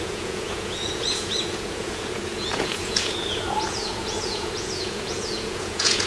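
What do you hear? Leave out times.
Outdoor nature ambience.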